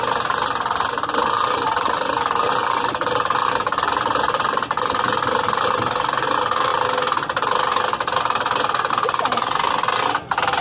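A vehicle engine idling steadily, with a continuous even running noise.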